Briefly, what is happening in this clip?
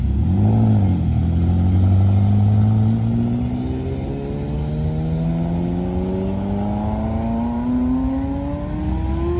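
Sports cars accelerating hard away one after another.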